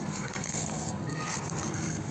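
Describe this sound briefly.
Thin black plastic grow bag crinkling and crackling as it is peeled away from a plant's root ball, with scattered small clicks.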